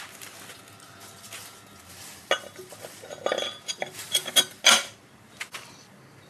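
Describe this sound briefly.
Loose metal brake parts clinking and clattering as they are handled and fitted inside a Ford 4100 tractor's rear axle housing. The sound is sharp taps and short ringing rattles.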